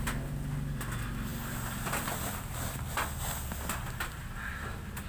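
Electric hair clipper running with a faint, steady low hum, with scattered light clicks through it.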